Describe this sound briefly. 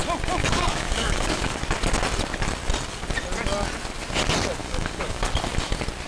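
Street hockey play on a hard court: an irregular clatter of sharp knocks from sticks and ball hitting the court and each other, mixed with shoe steps, and faint distant voices of players.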